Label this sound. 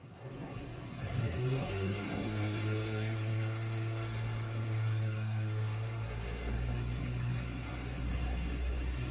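boat motor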